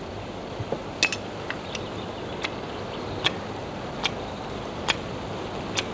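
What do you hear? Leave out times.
Knife whittling a piece of wood by hand.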